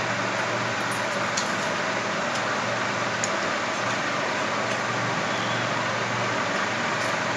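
Steady mechanical whirring hum and hiss in the room, with a few faint clicks of a fork against a plate.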